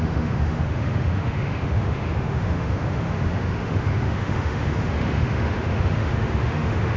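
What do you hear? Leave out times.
Steady low outdoor background rumble, with no distinct event standing out.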